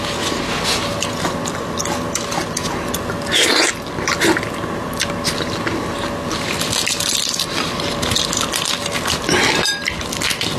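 Gloved hands breaking apart and peeling a large tiger prawn: the shell cracks and crackles in many small sharp clicks, with a louder crunch about three seconds in.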